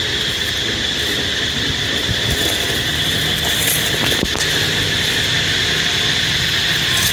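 A steady, high-pitched insect drone runs throughout, with two short, sharp clicks about four seconds in.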